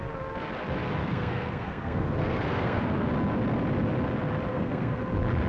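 Old film soundtrack of a night air raid: a dense, continuous rumble of explosions and gunfire, with a steady held tone over it.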